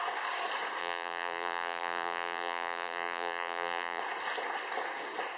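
Audience applauding, a dense steady clapping that dies down near the end.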